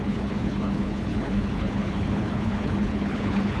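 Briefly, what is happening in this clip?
Electric arc furnace running on UHP graphite electrodes: a loud, steady electrical hum of the arc with a rough crackle.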